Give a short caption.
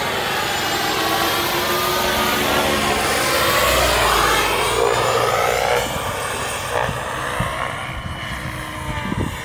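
Turbine-powered RAW 700 RC helicopter flying aerobatics: its turbine whine and rotor noise sweep up and down in pitch as it moves about.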